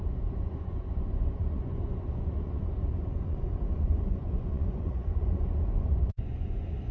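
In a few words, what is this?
car interior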